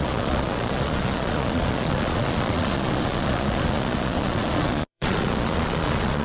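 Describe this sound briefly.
Athabasca Falls: the Athabasca River's whitewater crashing over and through the rock channel, a loud, steady rush of water.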